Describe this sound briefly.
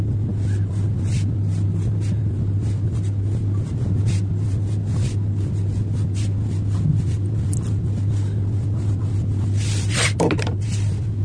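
Fineliner pen scratching and ticking on paper in short ink strokes, over a steady low hum.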